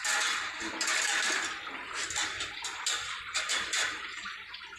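Galvanized chain-link wire mesh clinking and rattling as it is handled: a few short, sharp metallic clinks about a second apart, then several quieter ticks.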